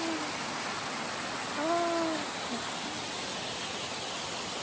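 Steady rushing of a stream's flowing water. A person's voice makes two short sounds, one at the very start and a louder one about two seconds in.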